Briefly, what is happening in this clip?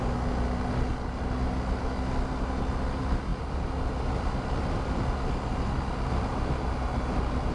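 BMW R1250 GS Adventure's 1254 cc boxer twin running steadily at highway cruising speed, heard from the rider's seat under heavy wind rush.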